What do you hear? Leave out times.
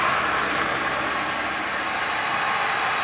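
Road traffic noise from a car passing.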